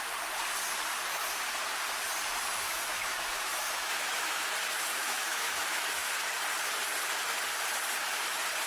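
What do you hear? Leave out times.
Running stream water, a steady rushing hiss whose loudness jumps at several cuts.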